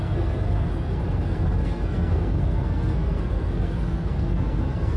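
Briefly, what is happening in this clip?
Alicante tram in motion.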